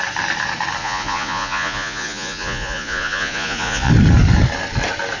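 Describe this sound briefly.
Battery-powered Tomy toy locomotive running on plastic track, its small motor and gears making a steady whirring rattle.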